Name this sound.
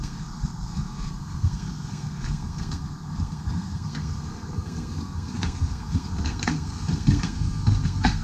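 door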